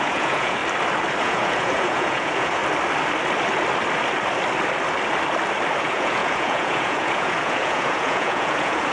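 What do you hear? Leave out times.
Shallow mountain stream running fast over a bedrock slab, a steady rush of white water.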